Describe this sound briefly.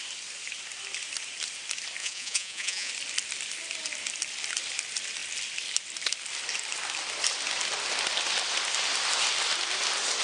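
A children's choir making the sound of a rainstorm with their hands: a soft hiss of rubbing hands with scattered sharp snaps, swelling steadily into a loud, dense patter like heavy rain.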